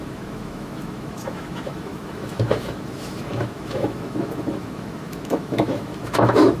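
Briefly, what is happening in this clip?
Hands handling small RC parts on a cutting mat: servo leads and plastic connectors rubbing, clicking and being set down.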